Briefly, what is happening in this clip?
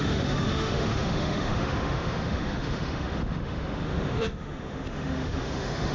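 Heavy loaded lorries passing close by one after another: a steady rush of diesel engine and tyre noise, with a horn toot in greeting.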